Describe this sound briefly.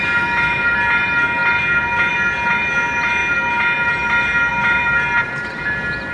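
Grade-crossing warning bells ringing, several at different pitches overlapping in a quick steady rhythm, with a train passing.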